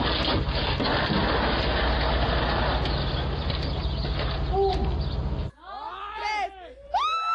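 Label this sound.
water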